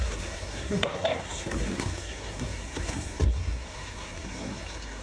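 Chicken strips tipped into a hot coated pot of peppers and stirred with a spatula: food sizzling, with the spatula scraping and knocking against the pot a few times, the loudest knock about three seconds in.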